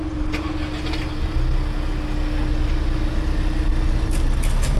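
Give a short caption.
Level crossing barriers lifting with a steady hum that stops as they reach the top, while cars pull away over the crossing with rising engine and tyre noise.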